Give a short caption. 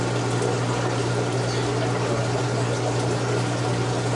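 Aquarium filter pump running: a steady low hum over the sound of moving water.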